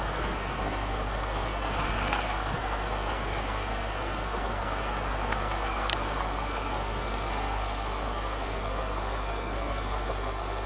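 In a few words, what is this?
diesel engine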